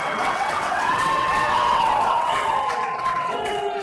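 A theatre audience cheering and shouting loudly, with high whoops rising over the crowd noise, easing a little near the end.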